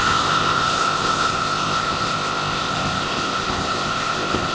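Steady running noise inside a JR 211 series commuter train car: an even rushing hiss with a steady high-pitched hum over it.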